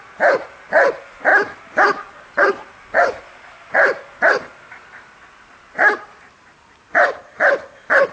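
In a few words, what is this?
dog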